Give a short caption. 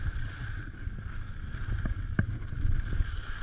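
Wind buffeting a GoPro Hero3 microphone while skiing downhill, with skis hissing and scraping over the snow.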